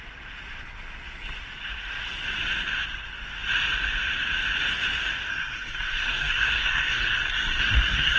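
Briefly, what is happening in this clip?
Steady rush of wind over the camera microphone while riding downhill at speed, mixed with road noise.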